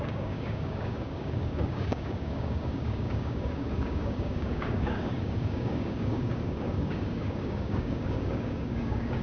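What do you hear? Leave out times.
Indoor department-store ambience.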